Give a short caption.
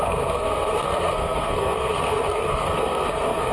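Steady wind and road noise rushing over a handlebar-mounted GoPro Hero HD while the road bike rolls at pace in a group ride.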